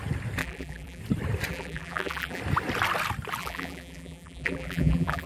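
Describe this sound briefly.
Shallow muddy water sloshing and splashing irregularly as hands grope through it, feeling for fish.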